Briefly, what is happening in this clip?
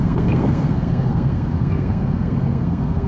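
Japanese accessible pedestrian crossing signal chirping.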